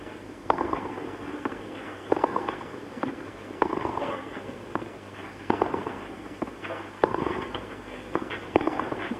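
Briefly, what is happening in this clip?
Tennis ball struck back and forth in a baseline rally on clay.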